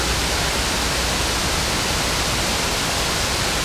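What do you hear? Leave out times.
Small waterfall pouring over a low stone dam into a rocky river: a steady, even rush of falling water.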